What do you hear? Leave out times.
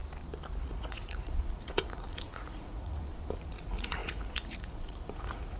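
Close-miked chewing: wet mouth clicks and a few crunches, scattered unevenly over a steady low hum.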